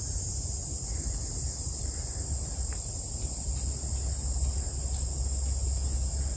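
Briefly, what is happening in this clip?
Steady high-pitched chorus of summer insects, unbroken throughout, with a faint low rumble underneath.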